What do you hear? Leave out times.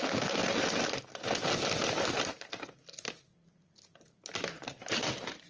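Plastic candy wrappers crinkling and tearing as they are opened by hand: a Snickers bar wrapper is peeled back, and later a Skittles pouch is handled.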